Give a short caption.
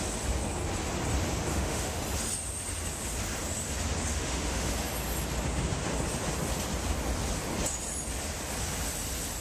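Freight train of autorack cars rolling past: steady rumble and rattle of steel wheels on the rails, with a thin high wheel squeal over it.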